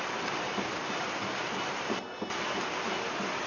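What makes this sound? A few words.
noise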